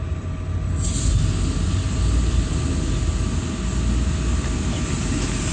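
Steady outdoor machine noise: a low rumble under a constant hum, with a hiss that comes in about half a second in and then holds.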